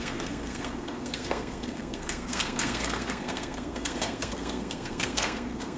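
Paper rustling with scattered light clicks and taps as papers and pens are handled, coming in short clusters, busiest in the middle and again near the end.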